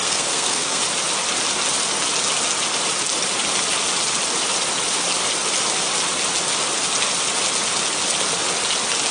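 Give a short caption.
Steady rain falling: an even hiss of many drops with no change in level.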